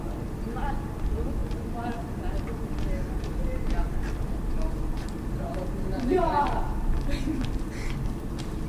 Krekova ulica, Tyrševa ulica, Maribor, Slovenia - corners for one minute
one minute for this corner - krekova ulica and tyrševa ulica
7 August 2012, ~22:00